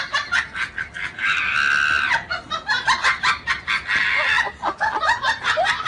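Dog's squeaky toy being chewed: rapid high squeaks, with one long squeal about one and a half seconds in.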